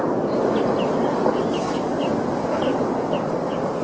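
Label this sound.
bird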